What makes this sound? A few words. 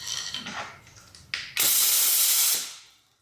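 impact wrench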